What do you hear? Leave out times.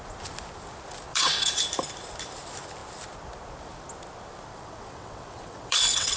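A putted golf disc strikes the metal disc golf basket low, missing the chains.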